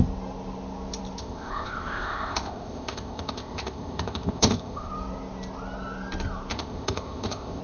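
Typing on a computer keyboard: irregular key clicks, some sharper than others, over a steady low hum.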